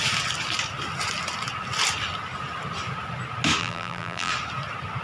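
Blade chopping into a tree trunk to open up a wild bees' nest for its honey: four sharp strikes, spaced irregularly, the first fainter and the last three louder.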